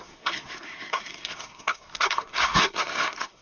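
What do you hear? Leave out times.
Food-prep handling noises.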